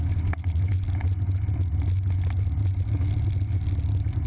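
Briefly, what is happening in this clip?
Bicycle riding noise picked up by a seat-post-mounted GoPro Hero 2: a steady, loud low rumble of wind and frame vibration as the bike rolls along a wooden boardwalk, with faint rapid ticks over it.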